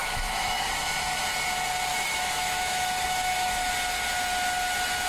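BBQ Dragon charcoal blower fan running steadily, an airy rush with a faint steady whine, blowing air over lump charcoal to keep the coals red hot.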